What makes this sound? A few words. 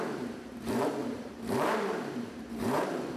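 motorcycle engine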